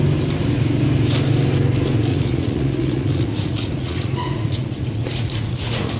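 Brief rustles and crinkles of gift-wrapping paper, mesh and satin ribbon being handled, over a steady low hum, with one sharper tick near the end.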